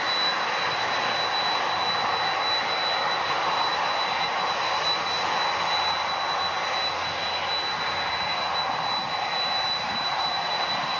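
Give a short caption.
Boeing 747-400's four turbofan engines at taxi power, a steady jet rumble with a thin high-pitched whine held on one note.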